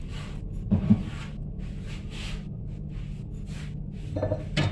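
Soft handling noises: rustles and a couple of light knocks, about a second in and near the end, over a steady low hum.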